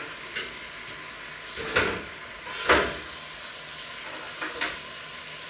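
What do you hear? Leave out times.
A knock.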